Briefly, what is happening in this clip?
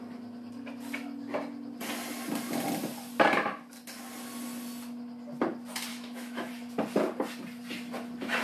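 Knocks and bumps of tools and plywood panels being handled while a plywood cabinet is assembled.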